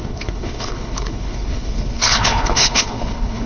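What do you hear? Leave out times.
Small handling noises of a circuit board being turned over in the fingers and set down on a wooden bench.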